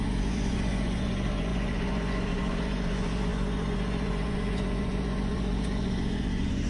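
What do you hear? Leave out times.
John Deere dozer's diesel engine running steadily, heard close at the open engine compartment as a low, even hum.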